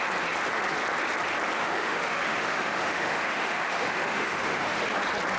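Theatre audience applauding, a steady, dense clapping throughout.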